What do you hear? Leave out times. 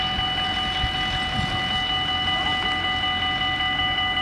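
Dutch level-crossing warning bells ringing continuously in a fast, even ring, sounding as the crossing's warning while the barriers are down.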